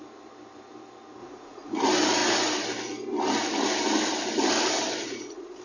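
Industrial lockstitch sewing machine running as it stitches through layers of fabric strips, starting about two seconds in and running in two bursts with a brief pause between.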